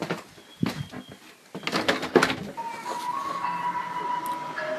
inner city Krefeld, Deutschland - mobile ice cream shop
...tried to catch the sound of the – mobile ice cream shop – coming up abruptly everyday in summertime, giving people a homelike feeling...recorded through the open window of a flat, using an iphone.